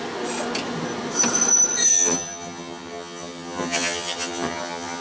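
Fukui Railway 770-type tram standing at a platform with its doors opening: a burst of air and clatter with a high thin tone about one and a half seconds in, then a few clicks and knocks over a low steady hum.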